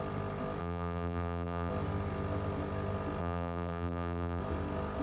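Espresso machine's pump humming steadily while a shot is brewing.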